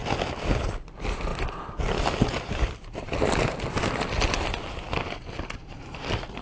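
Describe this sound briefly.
Brown kraft-paper bag crinkling and rustling in uneven bursts as it is handled and opened by hand, with short quiet gaps between.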